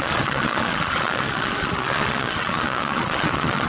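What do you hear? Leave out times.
Motorcycle riding at steady speed: the engine running under a constant rush of wind on the microphone.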